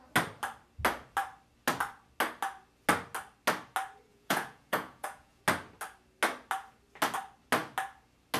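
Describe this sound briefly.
Table tennis rally.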